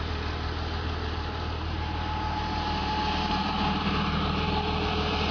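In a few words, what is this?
ATV engine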